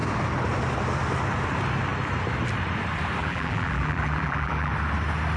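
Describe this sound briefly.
Cars driving past on the road: tyre noise and a low engine hum, with wind on the microphone.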